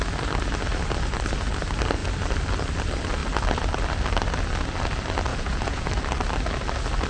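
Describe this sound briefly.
Steady rain falling: an even hiss of rain with many small drops ticking close by, over a steady low rumble.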